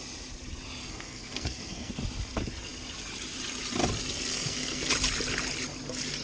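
Knocks and handling noise as a large flathead catfish is lowered into a boat's livewell, with water splashing about four and a half seconds in. Underneath are wind on the microphone and a steady low hum, and a sharp click comes near the end.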